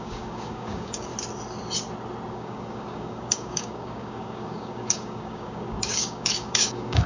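Light clicks and clatters of kitchen utensils and containers being handled, a few scattered through and a quick cluster of louder ones near the end.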